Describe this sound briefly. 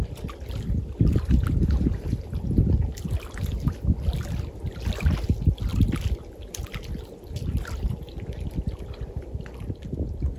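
Wind gusting on the microphone as an uneven low rumble that rises and falls, with small waves lapping at the lakeshore as faint splashy ticks.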